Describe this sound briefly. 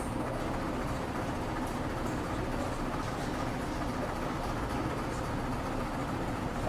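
Steady background noise of a biology lab: a constant, even rush with a few faint ticks.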